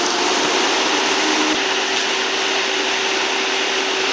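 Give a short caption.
Volvo EC140 tracked excavator running under load, its engine and hydraulics making a steady whine as the grapple works in brush and drags a log.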